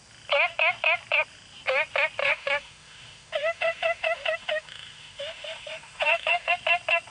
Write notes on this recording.
Frogs chirping, Insects sounds, Zoom H2n MS+ XY